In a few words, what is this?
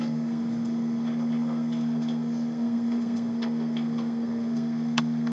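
mouse click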